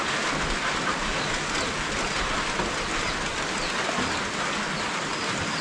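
Steady rain falling, an even hiss with no break. A few faint short chirps from a bird sound over it in the middle.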